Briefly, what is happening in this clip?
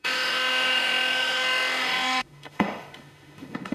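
Heat gun running in several bursts: a steady motor-and-fan whine that rises in pitch as it spins up, broken by cuts. Between the bursts come a few clicks and snaps of a flathead screwdriver prying the plastic lens away from the headlight housing.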